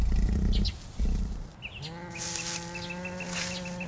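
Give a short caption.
Wild cat growling: three bouts of low, rough rumbling.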